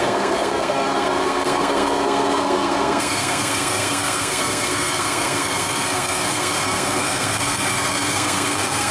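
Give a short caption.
Warco 5-inch portable metal-cutting bandsaw running at its lowest speed, its blade sawing through a 40 mm mild steel bar: a steady motor hum under the rasp of the blade in the cut.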